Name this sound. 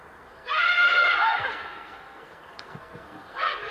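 football match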